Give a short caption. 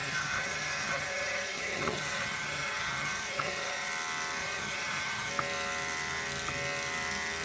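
Electric dog grooming clippers running steadily with an even buzz as they are drawn through a Scottish terrier's coat for a full body cut.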